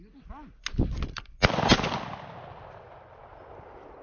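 Shotgun fire: a few sharp reports between one and two seconds in, the loudest two close together, followed by an echo that dies away.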